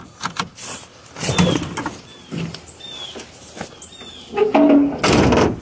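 Scattered clicks and knocks with one louder thump about five seconds in, and a bird chirping several times in short falling notes.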